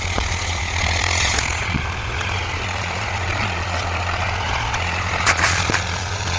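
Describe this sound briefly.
Diesel tractor engines running steadily under load, pulling disc harrows across ploughed ground.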